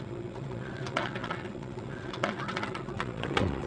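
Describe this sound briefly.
Frozen bait vending machine humming steadily as it vends.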